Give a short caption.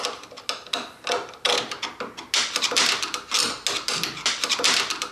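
Chrome doorknob and latch of an interior door being jiggled and rattled, a fast, irregular clatter of metal clicks, as at a door that won't open.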